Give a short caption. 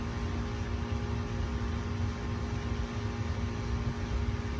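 Air conditioner running: a steady hum with several constant tones over a low rumble.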